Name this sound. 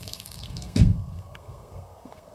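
thump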